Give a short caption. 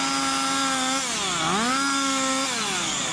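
Petrol chainsaws carving wood, the engine pitch sagging each time the chain bites and climbing again as it is eased off, over and over.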